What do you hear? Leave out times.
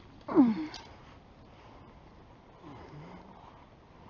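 Weeds being pulled by hand from soft, rain-wet garden soil.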